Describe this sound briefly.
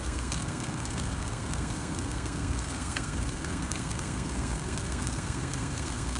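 Steady frying sizzle of a NY strip steak searing in hot canola oil in a skillet.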